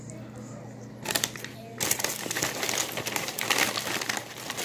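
Crinkling and rustling of wheat-cracker packaging as a hand digs out crackers: a few crackles a little over a second in, then continuous crinkling from about two seconds in.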